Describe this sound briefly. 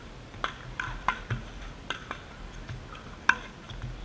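Pickleball paddles hitting a hard plastic ball during a rally.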